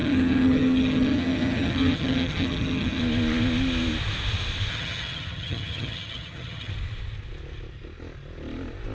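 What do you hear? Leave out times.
KTM 250 EXC two-stroke enduro motorcycle ridden hard, heard from the rider's helmet.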